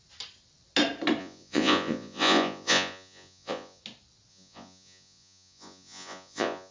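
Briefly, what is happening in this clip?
Metal parts of an SK11 SWB-300W band saw being handled and fitted by hand: irregular clacks, knocks and rattles from the aluminium rip fence and table fittings.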